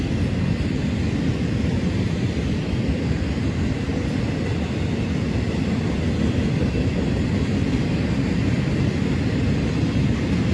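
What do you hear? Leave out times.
Florida East Coast freight train's double-stack container well cars and trailer flatcars rolling past, a steady loud rumble of wheels on rail.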